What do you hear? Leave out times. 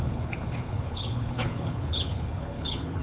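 Screws and clamp of a side-by-side mirror mount being handled and fitted.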